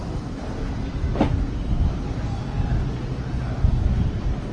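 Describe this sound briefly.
Uneven low rumble of wind on the microphone.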